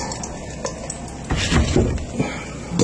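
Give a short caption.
A metal slotted skimmer knocks and clinks against a frying pan in several separate taps while fried aubergine cubes are lifted out of the oil.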